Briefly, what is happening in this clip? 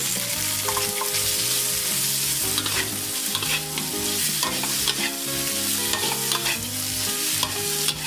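Tofu cubes and sliced shiitake mushrooms sizzling in hot oil in a wok while a metal spatula stirs them, scraping and clicking against the wok throughout.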